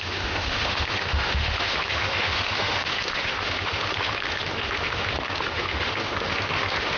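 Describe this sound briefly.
A large piece of marinated fish deep-frying in very hot oil in a big iron karahi: a dense, steady sizzle and crackle.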